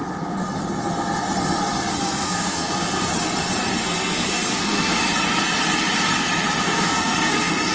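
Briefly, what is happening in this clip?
Steam hissing steadily from GWR 5101-class 'Large Prairie' 2-6-2 tank locomotive No. 5199 as it stands at rest. The hiss grows steadily louder.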